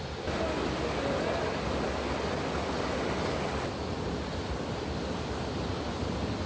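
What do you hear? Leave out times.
Mountain stream rushing over rocks and small rapids.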